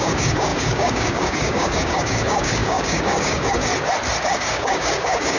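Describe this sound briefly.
Red-handled folding pruning saw cutting through a wooden branch by hand, in a steady run of back-and-forth strokes.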